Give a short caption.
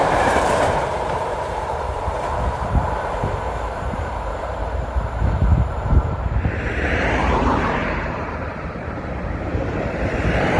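Electric-hauled express passenger train passing at speed.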